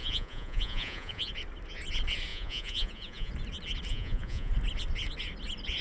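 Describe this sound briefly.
A flock of small songbirds at a feeder chirping and twittering constantly, many short high calls overlapping.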